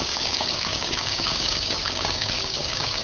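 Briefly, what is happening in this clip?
Hot oil sizzling and crackling around whole fish deep-frying in a wok, a dense steady sizzle.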